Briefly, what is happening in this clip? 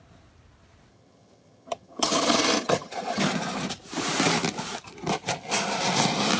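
Utility-knife blade scraping and cutting along the seams of a styrofoam packing case, in long stretches of scratchy noise broken by short pauses and a few sharp clicks.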